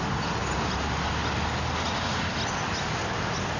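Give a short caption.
Swallows giving short, high twittering calls in scattered clusters over a steady low background rumble.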